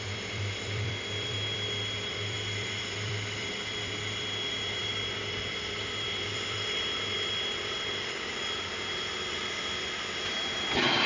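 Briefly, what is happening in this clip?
Standing W-class 4-8-2 steam locomotive W934 with steam up, giving off a steady hiss with a faint whine.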